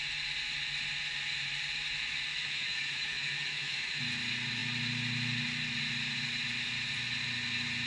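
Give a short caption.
CNC machine running a milling job: a steady high whine, with a lower hum that fades and returns.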